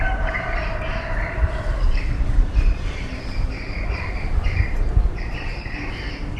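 Short bursts of high chirping, birds or insects, repeating irregularly over a steady low rumble.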